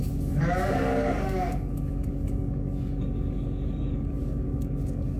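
A single long, wavering call from an adult farm animal, about a second long, starting just under a second in, over a steady low hum.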